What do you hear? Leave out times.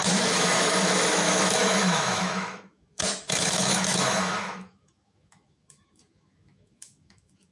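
Peugeot 406 starter motor, just serviced, run on the bench straight from a car battery and spinning freely.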